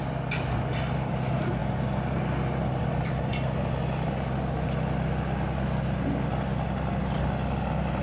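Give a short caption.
A boat's engine running steadily: a low, even drone.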